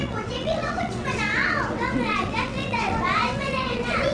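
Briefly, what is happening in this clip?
Many children's voices chattering and calling over one another throughout, with a steady low hum underneath.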